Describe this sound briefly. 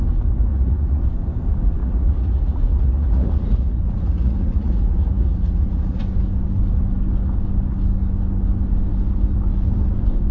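Car driving: a loud, steady low rumble of road and engine noise, with a faint engine hum that drops away and comes back, and a few faint ticks.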